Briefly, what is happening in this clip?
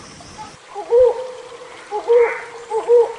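Hornbill calling.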